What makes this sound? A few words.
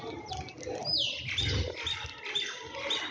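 house sparrow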